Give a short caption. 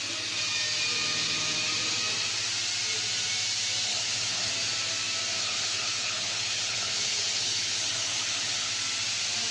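Process-plant equipment running: a steady loud hiss with a whine over it that wavers slowly up and down in pitch, over a low hum.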